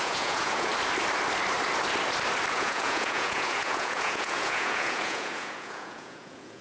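An audience applauding, dense and steady, fading away about five and a half seconds in.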